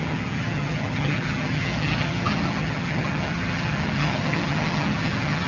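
Fire apparatus engines running steadily: a low, even diesel hum under a wash of noise.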